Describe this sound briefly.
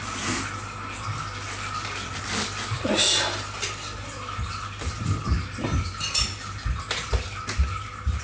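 A bicycle tyre being worked off its rim by hand with tyre levers: rubber scraping and rubbing against the rim, with many scattered small clicks and knocks.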